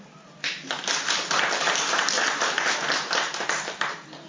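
Audience clapping, starting about half a second in, running for about three and a half seconds and dying away near the end.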